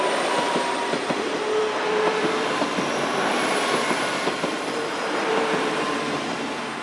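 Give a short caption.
KiHa 40-series diesel railcar train passing close by, a loud steady rumble of wheels on rail and engine with sharp clicks over the rail joints.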